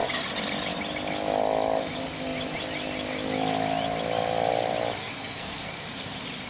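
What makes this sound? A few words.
wild turkey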